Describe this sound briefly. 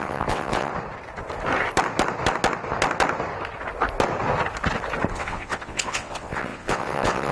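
Semi-automatic pistol fired in rapid strings during a practical-shooting stage run: dozens of sharp shots, many in quick pairs.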